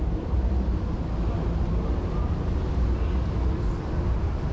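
Outdoor city street ambience: a steady low rumble with faint, indistinct voices of passers-by.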